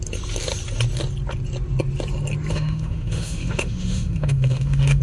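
A person chewing a mouthful of soft, cheesy bread puff close to the microphone: small wet clicks and smacks of the mouth, with a low steady hum underneath from about a second in.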